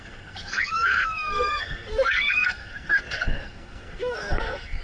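Roller coaster riders yelling and screaming in long cries that rise and fall, over steady rushing wind noise and a few sharp clicks from the ride. Just before the end the sound cuts off and a loud deep boom begins.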